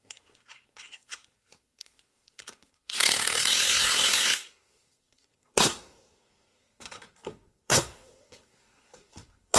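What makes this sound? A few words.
power tools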